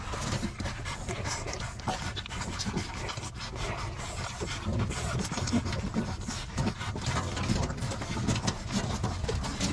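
Puppies nursing from a mother dog and jostling for her teats: a steady, busy run of suckling, snuffling and fur-rubbing noises with small clicks.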